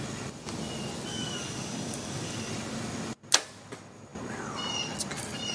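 Bowtech compound bow being shot: a single sharp snap of the string releasing an arrow, a little past halfway.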